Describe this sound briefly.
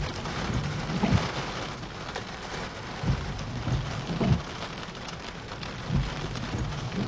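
Steady hiss of heavy thunderstorm rain.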